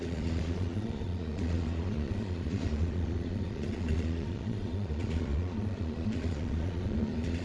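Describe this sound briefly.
Fast-moving intermodal freight train rolling past, a continuous heavy rumble with the wheels clicking over rail joints at a regular rhythm.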